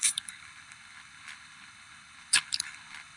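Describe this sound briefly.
A battery sliding into a Panasonic Lumix GH5's grip.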